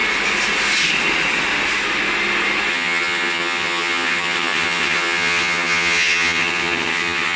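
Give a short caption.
Thomas washing vacuum cleaner running steadily with its upholstery nozzle drawn over fabric chair cushions, sucking up spray water.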